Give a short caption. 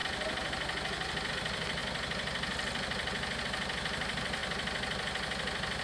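Railway level-crossing warning bells ringing continuously in fast, even strokes while the crossing is closed, over a car engine idling.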